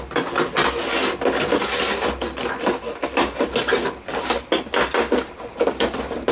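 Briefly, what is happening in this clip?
Clear plastic blister packaging and plastic wrap crinkling, crackling and clicking as a figure is handled and pulled out of it. The sounds come in irregular rustles and snaps.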